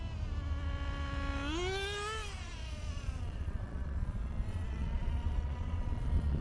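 A Traxxas Rustler 2.5 nitro RC truck's small glow engine being run in during break-in. It revs up to a high whine about one and a half seconds in, then eases back to a steady whine that rises and falls a little with the throttle.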